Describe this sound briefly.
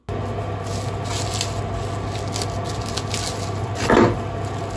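A metal spoon clinking and scraping against a ceramic bowl, in scattered sharp knocks, as sauce is measured and tuna and avocado are mixed.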